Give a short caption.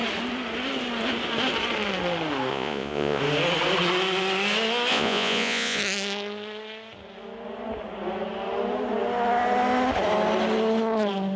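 Turbocharged four-cylinder World Rally Car engines at full rally pace, heard in short cuts. One car holds steady revs.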